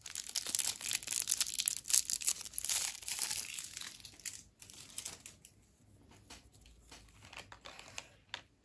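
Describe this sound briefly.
A plastic spoon stirs and scrapes in a paper cup of root beer float, with many short scraping strokes.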